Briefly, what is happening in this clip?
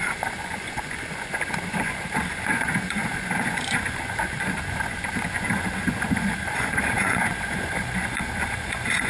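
Muffled underwater noise heard by a GoPro sitting in a crab pot on the sea floor: a steady low wash of water, with sharp clicks and knocks now and then.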